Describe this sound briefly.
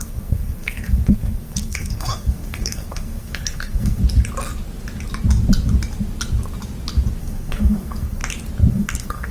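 Close-up wet mouth sounds: tongue licking and lips smacking right against the microphone. An irregular run of sharp wet clicks sits over a low rumble.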